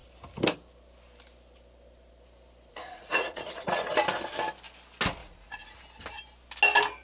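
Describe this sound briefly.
Kitchen clatter at a camper's gas stove: sharp knocks of cabinet doors and cookware, with a small saucepan and dishes rattling and clinking.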